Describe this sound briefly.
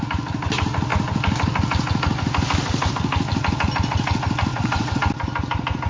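Kubota RT120 walking tractor's single-cylinder diesel engine chugging steadily as it drives along, a rapid even beat of firing pulses.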